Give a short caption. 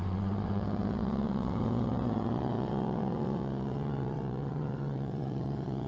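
Supercharged and turbocharged two-stroke Detroit Diesel engine of a 1980 Silver Eagle bus pulling a boat trailer.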